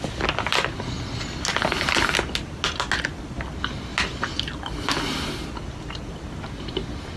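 A person chewing a Jelly Belly jelly bean close to the microphone: irregular soft clicks and crunches, busy for about five seconds and then thinning out.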